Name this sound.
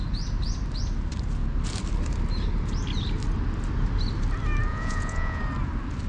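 cat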